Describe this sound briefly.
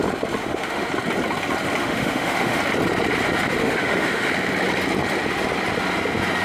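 Kubota DC-70 combine harvester running steadily under load as it cuts rice: engine noise with the clatter of the cutting and threshing gear.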